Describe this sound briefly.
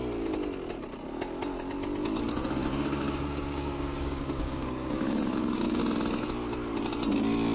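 2003 Yamaha YZ125's 125 cc single-cylinder two-stroke engine running hard as the bike is ridden around a motocross track, its pitch climbing and dropping again and again as the throttle opens and closes.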